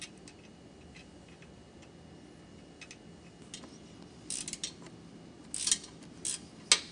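Hand ratchet wrench clicking in short, irregular bursts from about halfway through, snugging down the fasteners that hold a Jeep JK's vacuum pump on its relocation bracket. Before that there are only a few faint clicks over a low hum.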